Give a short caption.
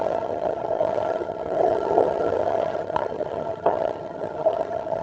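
Steady mechanical hum heard underwater in a deep diving pool.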